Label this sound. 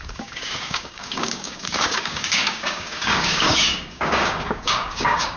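sheet metal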